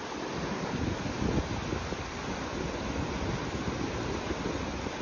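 Steady rush of river water, with wind buffeting the microphone in uneven low rumbles.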